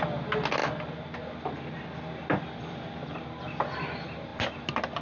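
Several sharp clicks and knocks from a small wired module and its leads being handled and set down on a TV power-supply circuit board, the loudest about four and a half seconds in.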